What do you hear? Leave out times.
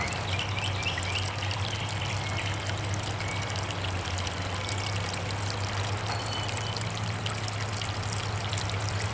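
Garden water fountain: water spilling from a half-barrel and trickling down over rocks into a small pool, steady throughout over a low hum.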